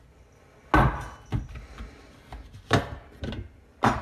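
Several sharp knocks and clunks of kitchen things being handled, the loudest about a second in and another strong one near the end.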